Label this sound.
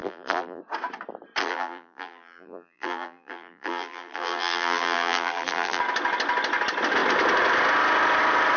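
lawn mower engine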